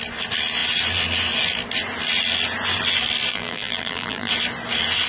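Homemade electric lock pick made from an Oral-B electric toothbrush, its thin hardened-steel blade buzzing and rasping against the pins inside a rim cylinder held under a tension wrench, bouncing the pins toward the shear line. The raspy rattle starts just under half a second in and swells and fades unevenly over a steady hum.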